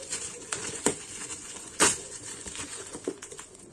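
Black plastic parcel bag being torn open and crinkled by hand: a steady rustle with sharp rips about a second in and, loudest, about two seconds in.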